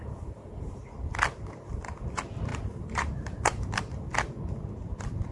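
A 2x2 puzzle cube's plastic layers clicking as they are turned by hand: about ten sharp, irregular clicks, starting about a second in.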